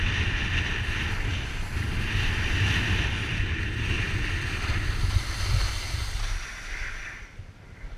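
Wind buffeting the camera's microphone, with skis hissing over packed snow, while skiing downhill. Both fade about six and a half seconds in.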